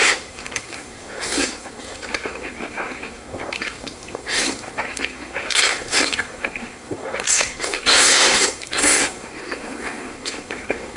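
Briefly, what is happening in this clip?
Close-up eating sounds of a person chewing extra-spicy fire-chicken instant noodles, with wet mouth noises coming irregularly.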